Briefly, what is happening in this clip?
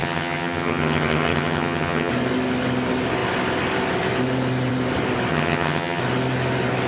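Single-engine aerobatic plane's piston engine and propeller running, heard from inside the cockpit.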